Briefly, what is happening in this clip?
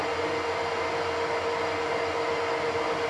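A few light metallic clicks.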